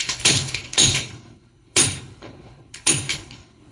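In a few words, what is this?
hand tools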